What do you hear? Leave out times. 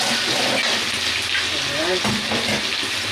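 Chopped garlic sizzling steadily in melted butter in a wok, with a utensil stirring, scraping and clicking against the pan.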